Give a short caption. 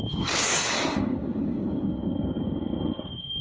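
High-power rocket motors firing.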